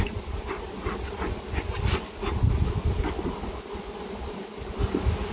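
Honeybees buzzing steadily around an opened hive, with a sharp click a little over three seconds in.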